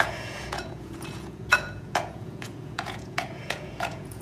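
A plastic serving spoon lightly tapping and clicking against a glass bowl of rice, about ten small taps at an uneven pace, the loudest about a third of the way in.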